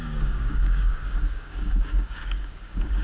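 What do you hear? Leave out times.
Snowmobile engine with its revs falling steadily as the machine slows.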